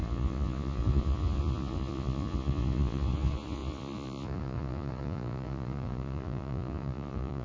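Steady rushing noise of river rapids, with wind buffeting the microphone in low gusts between about a half and three and a half seconds in.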